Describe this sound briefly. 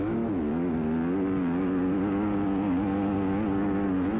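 Yamaha motocross dirt bike's engine under hard throttle, the revs climbing and dropping again and again as the rider shifts and rolls on and off the throttle.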